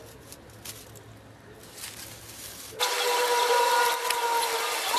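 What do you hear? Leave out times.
Hand pruners snipping and dry, dead rose canes crackling and rustling as they are cut and pulled out of an old shrub rose.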